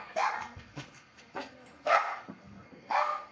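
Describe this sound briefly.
A small long-haired dog barking repeatedly: about six sharp barks at uneven intervals, with a few shorter, quieter yaps between them.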